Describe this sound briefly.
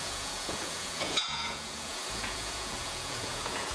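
Beef chuck roast sizzling steadily as it sears in a hot oiled pan.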